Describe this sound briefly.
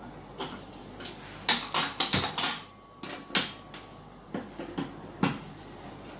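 Kitchen utensils and containers clinking and knocking as they are handled on a cooktop. The knocks are scattered.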